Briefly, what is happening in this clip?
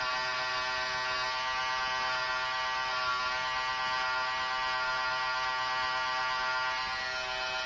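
Corded electric hair trimmer running with a steady buzz while it cuts a line design into short hair, its tone shifting a little as the blade moves.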